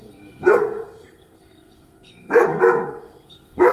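A dog barking four times: one bark, a quick pair, then a last bark near the end. It is warning off another dog that has got onto the grounds.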